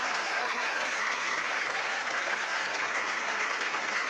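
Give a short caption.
Audience applauding: a steady, sustained round of clapping from a crowd.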